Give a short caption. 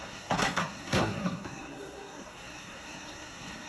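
Wheel loader at work.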